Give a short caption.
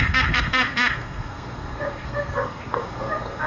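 A duck quacking: one quack.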